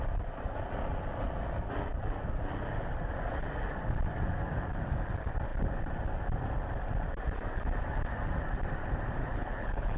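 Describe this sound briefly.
Boat engine running steadily under way, with water rushing past the hull: one loud, continuous drone.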